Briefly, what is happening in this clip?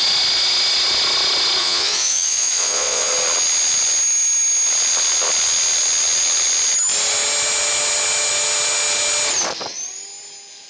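Align T-REX 500 electric RC helicopter's brushless motor and gear train spooling up for takeoff.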